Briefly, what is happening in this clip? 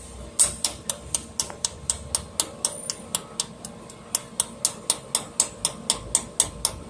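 Handheld pulse welding torch spot-welding a seam in thin metal sheet.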